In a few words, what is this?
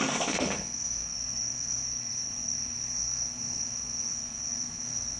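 hookah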